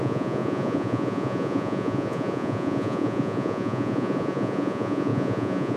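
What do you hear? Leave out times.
A steady fan-like whir with a faint, even hum that does not change.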